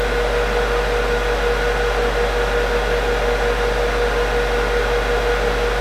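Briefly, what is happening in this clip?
Steady background hum and hiss with one constant mid-pitched tone, unchanging throughout, like a small running fan or electrical equipment.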